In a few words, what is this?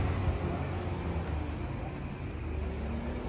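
road traffic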